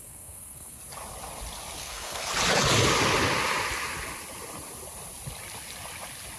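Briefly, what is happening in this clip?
Sea waves breaking and washing in.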